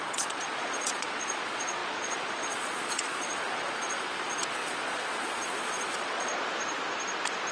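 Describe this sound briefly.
Bush ambience.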